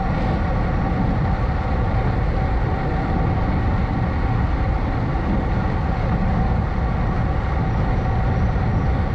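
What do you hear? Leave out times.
A vehicle running steadily at constant speed: an even whine that holds its pitch, over a low rumble.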